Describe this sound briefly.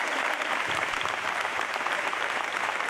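A large crowd applauding: many hands clapping steadily and densely, blending into a continuous wash of claps.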